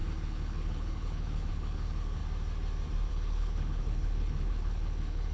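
Dodge pickup's 5.9-litre Cummins diesel engine idling steadily, heard from inside the cab.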